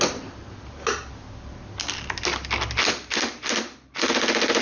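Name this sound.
impact driver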